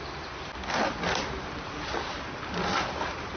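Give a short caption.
Rustling and scraping of hands working a potted rubber tree and spider plant in a plastic pot: a few short bursts.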